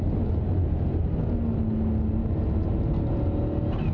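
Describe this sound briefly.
The 1988 RUF CTR Yellow Bird's twin-turbo flat-six running hard at racing speed, heard from inside the cockpit. The engine note climbs and drops back again and again as it goes through the gears, with a short falling whistle several times.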